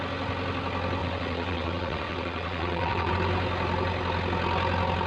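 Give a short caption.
JCB backhoe loader's diesel engine running under hydraulic load while the backhoe arm digs soil.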